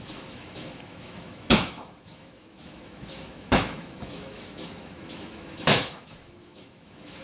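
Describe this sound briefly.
Barefoot kicks landing on an Everlast hanging heavy bag.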